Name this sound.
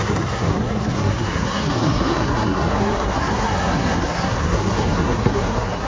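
jet engine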